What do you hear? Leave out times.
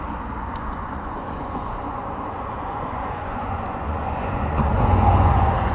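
Boat motor running.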